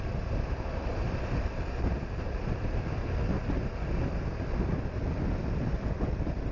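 Steady wind rush over the microphone mixed with the low running noise of a BMW R 1200 GS motorcycle under way.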